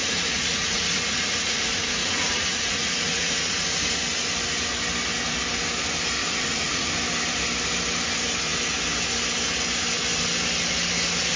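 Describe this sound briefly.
Steady machine hum with a constant hiss from a powered-on Mazak Integrex 100-IV ST CNC turn-mill lathe running idle, with no cutting or sudden sounds.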